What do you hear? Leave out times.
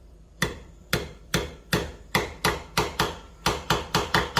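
A hammer striking metal: two light taps.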